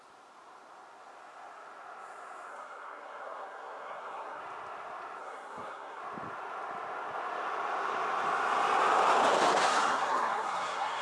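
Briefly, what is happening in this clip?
A pickup truck driving past on the road.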